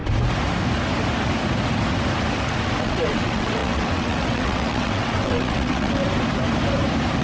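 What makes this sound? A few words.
noise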